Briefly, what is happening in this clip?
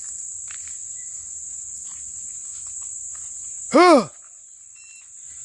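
A steady, high insect drone from the brush.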